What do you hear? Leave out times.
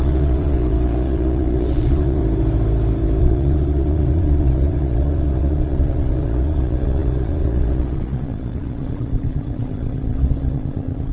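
Outboard motor driving an inflatable boat at speed.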